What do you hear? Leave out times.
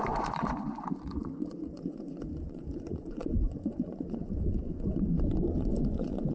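Underwater sound in shallow sea water: a muffled, rumbling wash of moving water with scattered sharp clicks throughout.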